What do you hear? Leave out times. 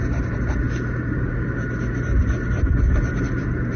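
Pencil scratching on paper in short, irregular sketching strokes, with a few soft bumps and a faint steady hum underneath.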